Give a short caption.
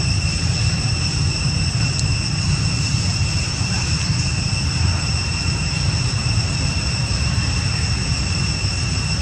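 Outdoor ambience: insects keep up a steady high-pitched drone over a constant low rumble.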